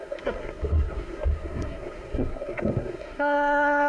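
Heard underwater: irregular dull thuds and knocks of water churned by players and fins close by. About three and a half seconds in, a loud, steady, single-pitched horn blast starts; this is the underwater signal horn used to stop play in underwater rugby.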